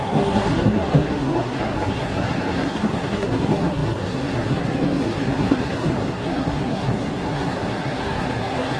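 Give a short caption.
BNSF intermodal freight train, flatcars loaded with trailers and containers, passing close at speed: a steady rumble and clatter of steel wheels on the rails.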